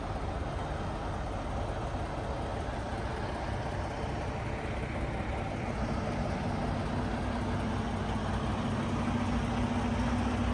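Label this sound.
truck engine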